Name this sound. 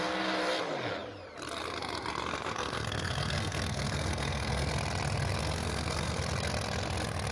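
race car engine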